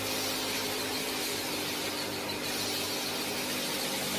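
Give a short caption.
Steady engine-like drone of the miniature tractor-and-thresher rig running.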